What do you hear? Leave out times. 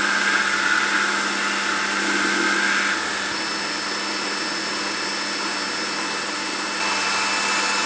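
Bench belt sander running steadily while a yew wood knife-handle blank is pressed against the belt and sanded to shape. The level shifts up and down a little a couple of times.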